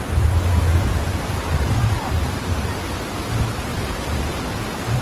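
Rushing white water of a water-park tubing river's rapids: a steady loud hiss with an uneven low rumble.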